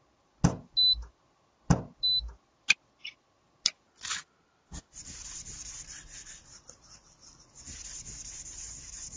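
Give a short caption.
Many short, close-up scraping and crunching strokes of cosmetic product being worked with a spatula.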